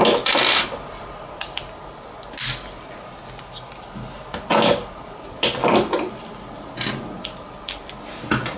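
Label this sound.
plastic construction toy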